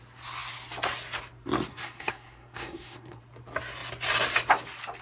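Soft paper rustling and rubbing as a hand slides over the pages of a thick catalog book, with a page turned near the end.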